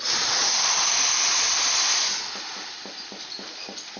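A long breathy hiss that swells about a second in and fades away over the next two seconds, followed by a few faint ticks.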